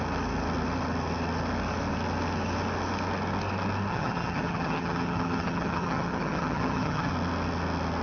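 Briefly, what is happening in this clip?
Motorcycle engine running at riding speed over a steady rush of wind.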